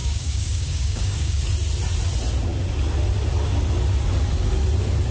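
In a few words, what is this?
special effects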